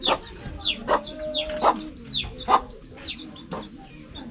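Young chicks peeping over and over, short high peeps that fall in pitch, about two or three a second, with a couple of sharp knocks near the end.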